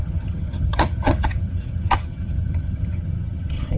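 A handful of small, sharp clicks and taps from a screwdriver and tiny screws against the plastic bottom case of an HP Envy 17 laptop as its screws are taken out, most of them between one and two seconds in. A steady low hum runs underneath.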